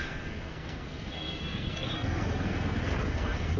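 Motorcycle engine running with a low, steady rumble that gets louder a little over one and a half seconds in as the bike pulls away from the fuel pump.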